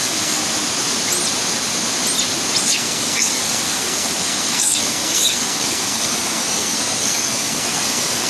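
Steady rush of flowing river water, with several short, high chirps in the first half.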